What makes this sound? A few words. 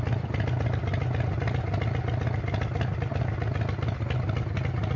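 motorcycle engine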